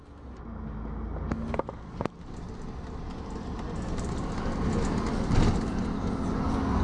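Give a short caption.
An old double-decker bus's engine running while the bus is under way, heard from inside.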